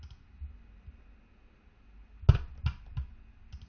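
About five sharp clicks from a computer's keyboard and mouse as a patch is edited, spaced irregularly, the loudest about two and a half seconds in.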